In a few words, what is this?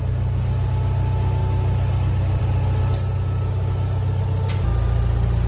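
tractor engine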